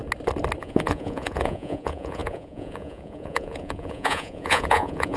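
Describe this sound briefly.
Mountain bike rolling fast over loose rock, with tyres crunching on stones and a constant rattle and clatter of knocks from the bike.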